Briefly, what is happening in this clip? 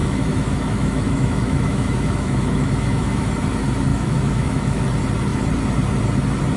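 Crane truck's engine running steadily, powering the truck-mounted crane used to lift drywall bundles.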